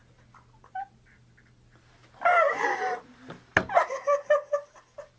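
A woman sobbing: high, wavering cries break out about two seconds in and again a moment later, with a sharp catch of breath between them. A faint steady hum lies underneath.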